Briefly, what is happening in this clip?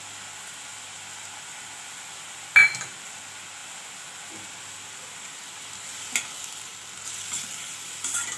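Mustard greens frying in a steel kadhai, a steady soft sizzle.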